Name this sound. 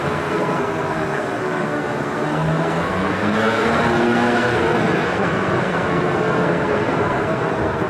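vehicle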